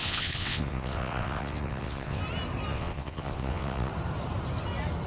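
Water trickling and splashing from a small rock-ledge waterfall into a pond, cut off abruptly about half a second in. After it comes open-air garden ambience: short high-pitched chirps, one held longer in the middle, over a steady low rumble.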